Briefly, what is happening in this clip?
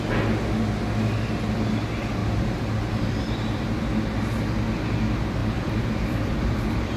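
A steady low mechanical hum, as of a motor or engine running, holding level throughout.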